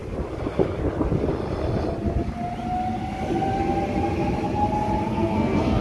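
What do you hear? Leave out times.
Sydney Trains Waratah double-deck electric train running along the platform.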